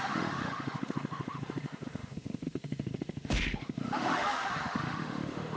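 A small motorcycle engine running with a fast, even pulse, while a person crashes into a shallow ditch of water: splashing at the start, a sudden hard thud about three and a half seconds in, then more splashing and churning water.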